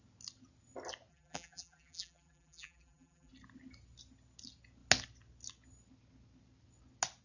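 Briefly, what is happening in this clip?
Java macaque grooming a person's hair.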